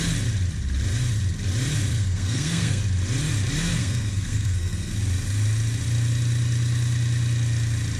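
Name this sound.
motorcycle engine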